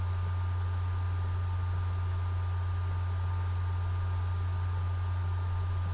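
Steady low electrical hum with an even hiss behind it, and no other sound of note.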